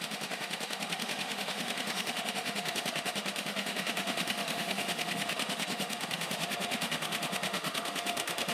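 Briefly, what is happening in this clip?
John Deere 'triple 830' four-wheel-drive tractor's two-cylinder diesel engines working under load, pulling a 45-foot field cultivator.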